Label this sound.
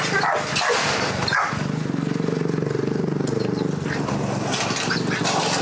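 dog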